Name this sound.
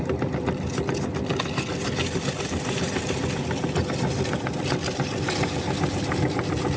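meat grinder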